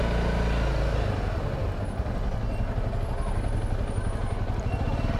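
Honda CRF300 Rally's single-cylinder engine running at low speed, creeping through slow, congested street traffic.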